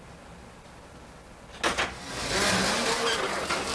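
An interior door's knob latch clicks twice about halfway through, then the door is pushed open with a louder rush of movement noise.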